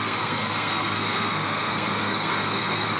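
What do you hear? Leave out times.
Small electric blender running steadily, blending strawberries, sugar and milk into a milkshake.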